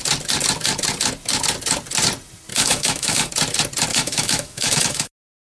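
Typewriter typing: a rapid run of keystroke clicks with a brief pause about two and a half seconds in. It stops abruptly a little after five seconds.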